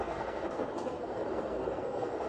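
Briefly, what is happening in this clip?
Metra bilevel passenger cars rolling past close by.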